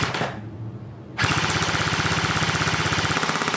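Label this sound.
airsoft rifle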